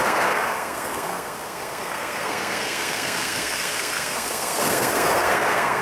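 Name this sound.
sea waves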